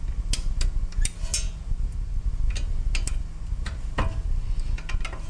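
Irregular metallic clinks and taps of a steel spanner on the upper ball joint nut and knuckle of a Toyota LandCruiser 200's front suspension as the nut is loosened, over a steady low rumble.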